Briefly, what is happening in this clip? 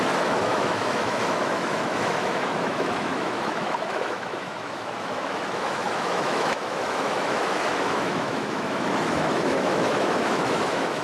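Sea waves breaking and washing over shoreline rocks: a steady surf wash with no clear separate crashes.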